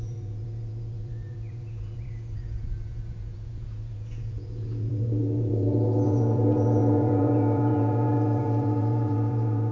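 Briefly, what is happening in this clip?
Large suspended gong played with two soft padded mallets: a steady low humming ring.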